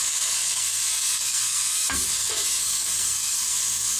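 Onions fried in olive oil sizzling as they are tipped from the frying pan into the pot of lentils, a steady hiss with one sharp knock about two seconds in.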